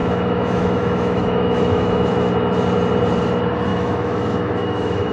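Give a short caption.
LG F2J6HG0W direct-drive washer-dryer spinning at steady high speed on its 1200 rpm spin: the drum and motor give a steady whine of several tones over a rushing noise.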